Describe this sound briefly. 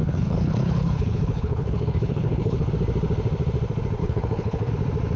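Yamaha WR250R's single-cylinder four-stroke engine running at low speed on a dirt trail, the throttle opening and easing several times.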